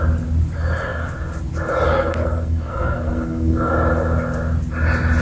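A person breathing faintly close to the microphone, a breath sound about once a second, over a steady low hum.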